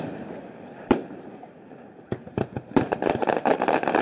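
Aerial fireworks shells bursting: a loud boom just after the start that trails off in an echo, another about a second in, then a quick run of many small crackling pops from about three seconds in.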